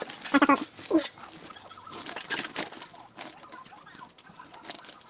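Clear plastic vacuum-bag film crinkling and rustling in irregular crackles as it is handled and pressed down over a carbon fibre layup, with a sharp click at the very start.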